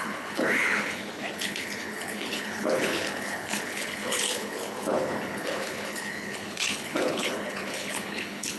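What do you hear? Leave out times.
Close-up wet chewing and lip-smacking of rice and curry eaten by hand, with many short clicks and squelches. Fingers squish and mix the rice and curry on the plate.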